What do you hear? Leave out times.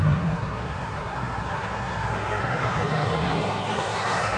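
Road traffic going by.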